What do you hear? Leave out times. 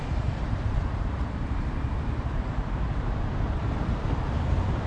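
Road traffic on a busy town road: cars, a lorry and a motorcycle running past in a steady rumble, with a couple of short high squeaks along the way.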